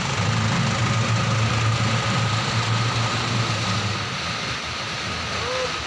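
Diesel engine of a loaded Mitsubishi Fuso Canter (Colt Diesel) light truck running steadily at low revs. The truck is stalled on a steep climb it could not make. The engine hum drops in level about four seconds in.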